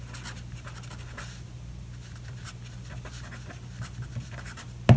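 Pen writing on paper: faint, irregular scratching strokes, with one sharper tap a little after five seconds in.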